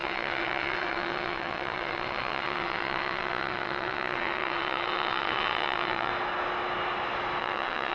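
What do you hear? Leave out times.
Jet airliner engines running: a continuous rushing noise with a steady high whine and a lower steady hum.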